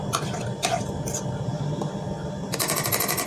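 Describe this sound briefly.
A metal spoon and fork clinking and scraping against a mug while whipped coffee is stirred into milk: scattered taps.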